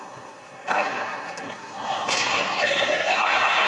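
A sharp knock, a cricket bat hitting the ball, ringing in the large empty steel cargo hold. From about two seconds in, players shout.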